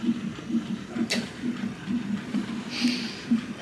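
Fetal heart monitor's Doppler speaker playing the baby's heartbeat as a rapid, even pulsing of about four pulses a second. There is one sharp click about a second in and a short hiss near three seconds.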